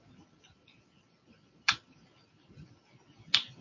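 Two sharp clicks about a second and a half apart from fingers working at a wristwatch's case back while trying to pop it open.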